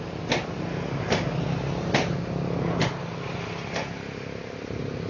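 A motor engine running steadily, with a sharp knock repeating a little more than once a second, five times, stopping about three and a half seconds in.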